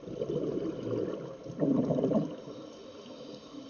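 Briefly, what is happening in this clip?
Scuba regulator breathing heard underwater.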